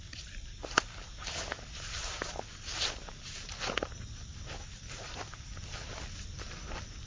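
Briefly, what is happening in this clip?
Outdoor yard ambience: dogs' footsteps and rustling in grass, with scattered clicks and brushing sounds close to the microphone over a steady low rumble and a faint steady high hiss.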